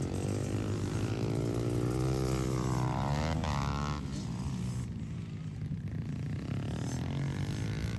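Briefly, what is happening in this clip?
Dirt bike engines revving hard, the pitch repeatedly climbing and dropping as the bikes accelerate and shift.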